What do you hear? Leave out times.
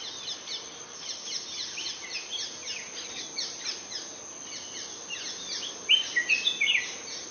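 Steady high-pitched drone of insects, with scattered bird chirps.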